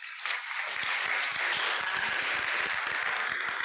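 Audience applauding in a hall. The applause starts just after a talk ends, builds over the first second, holds steady and dies away near the end.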